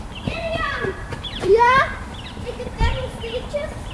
Children throwing rocks on the ice